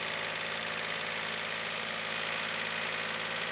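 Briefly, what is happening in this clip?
Compact tractor's engine running steadily at an even, low speed, without revving.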